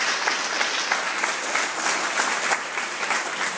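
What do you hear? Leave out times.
Audience applauding, a dense steady clapping.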